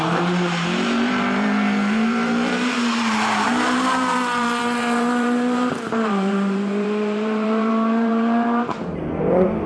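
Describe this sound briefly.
Peugeot 306 rally car engine revving hard at high load, its pitch climbing and dropping back again and again as it shifts gears and lifts for corners, with tyre squeal.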